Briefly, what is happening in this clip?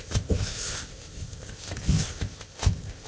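Gloved hands kneading and squeezing a thick wet paste of Comet scouring powder, Ariel detergent and Fabuloso cleaner.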